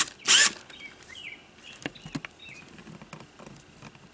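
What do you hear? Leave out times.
Cordless drill run in short trigger bursts at the screw holes of an RV power inlet plate.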